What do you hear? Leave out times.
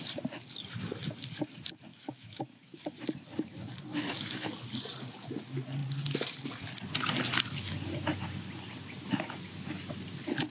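Irregular rustling, clicking and splashing as a hooked largemouth bass is fought at the surface and landed from the bank, with handling noise on the rod and camera.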